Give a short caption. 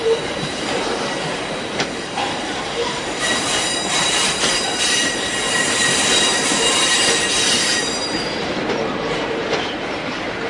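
Freight train of loaded double-deck car-carrier wagons rolling past, with a few sharp clacks of wheels over rail joints.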